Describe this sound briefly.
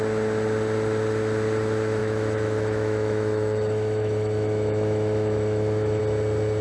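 Electric motor and propeller of a 6S-powered radio-control Cessna 150 model running steadily at cruise throttle, a humming tone over the rush of air.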